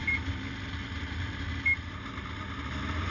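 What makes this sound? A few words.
snowmobile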